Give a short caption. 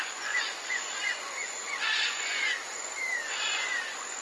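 Several birds chirping and calling: short up-and-down chirps and quick trills, repeating at irregular intervals over a faint steady hiss.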